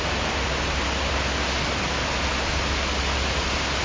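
Shallow river water rushing over stones: a steady, even wash of water noise.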